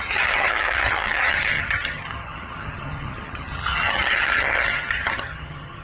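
Dried corn kernels poured from a small container into a plastic tub, rattling in two bursts about two seconds each, the second starting a little under three and a half seconds in.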